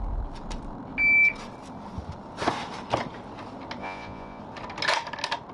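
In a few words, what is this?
shot timer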